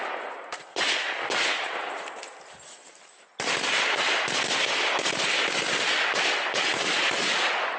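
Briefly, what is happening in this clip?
Daniel Defense MK18 short-barrelled 5.56 mm rifle firing rapid strings of shots, each shot trailing off in echo.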